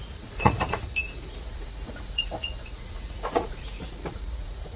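Wind chime tinkling: scattered clusters of short, light high notes, a little under a second in and again around two and a half seconds. A few soft knocks and clicks come in between.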